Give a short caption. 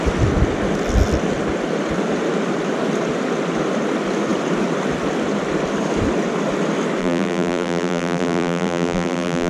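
Shallow, fast moorland stream rushing steadily over rocks and small falls, with a few brief low thumps on the microphone.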